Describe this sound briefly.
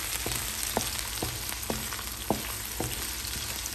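Chopped garlic and onion sizzling in hot oil in a non-stick pan, with a steady hiss.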